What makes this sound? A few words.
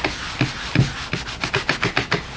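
rubbing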